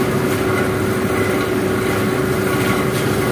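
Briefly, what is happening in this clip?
Steady hum of a small motor-driven machine, holding one constant mid-pitched tone.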